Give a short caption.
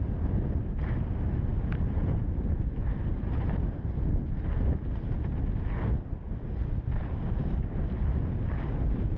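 Wind buffeting the microphone of a bike-mounted action camera on a fast mountain-bike descent, mixed with the rumble of tyres on a gravel trail. Frequent short clicks and knocks from stones and bumps run through it.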